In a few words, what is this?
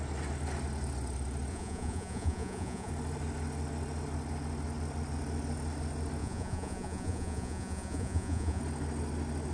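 bulldozer engine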